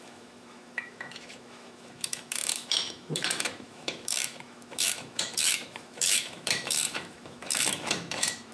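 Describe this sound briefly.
Spanner turning a nut down onto the clutch master cylinder's mounting bolt: a few faint metallic clicks.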